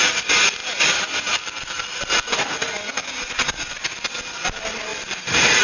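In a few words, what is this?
power tool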